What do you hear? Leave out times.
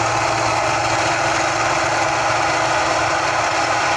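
Bizon ZO56 Super combine harvester running steadily while cutting triticale, its engine and threshing gear working together.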